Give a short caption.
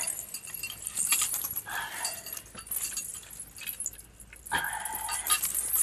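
Metal pendants and bells on a Mongolian shaman's costume jangling in irregular bursts as he sways.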